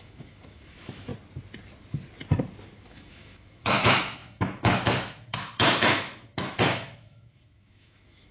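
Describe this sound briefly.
Plastic chainsaw housing being handled and pressed together on a wooden workbench: a few light knocks.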